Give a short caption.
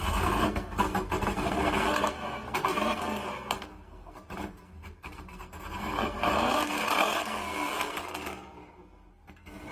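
Fourth-generation Chevrolet Camaro Z28's V8 revved in about three surges, its pitch rising and falling.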